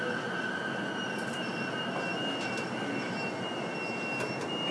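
Steady running hum of a stopped E233-series electric train, with a couple of faint high, steady whines over it and a few light clicks.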